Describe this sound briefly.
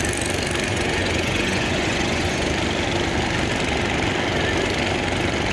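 Motorboat engine running steadily, a constant drone.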